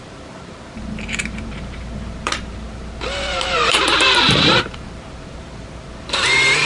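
DeWalt 18V XR brushless drill/driver motor run for about a second and a half while the keyless chuck is held, tightening it on a screw extractor bit: pitch falls and the chuck clicks as it locks. A second short burst of the motor follows near the end.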